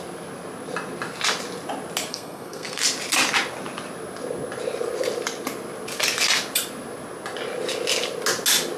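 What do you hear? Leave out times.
Scattered light clicks and snips of small-scale handling: scissors and the plastic packets of a Popin' Cookin' candy kit, a dozen or so separate ticks spread out with quiet gaps between.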